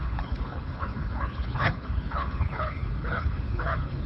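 Geese honking repeatedly, short calls about twice a second with one louder honk near the middle, over a steady low rumble.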